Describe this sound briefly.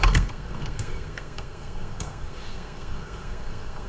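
Irregular light clicks and taps at a computer, from mouse buttons and keys, at an uneven pace with short pauses.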